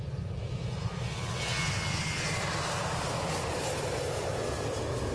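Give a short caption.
Boeing 737 jet engines at takeoff power.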